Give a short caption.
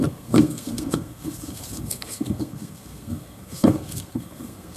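Hand tools working on metal gearbox parts.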